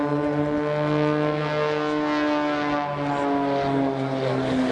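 Piston propeller engines of two aerobatic planes flying a smoke-trailing dive, a loud, steady, pitched drone that sinks slightly in pitch.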